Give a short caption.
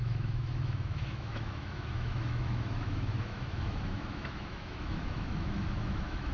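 Motorbike engines idling and pulling away at close range, a steady low rumble.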